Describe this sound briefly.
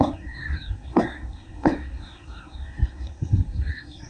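Birds calling: faint crow caws and higher chirps from small birds.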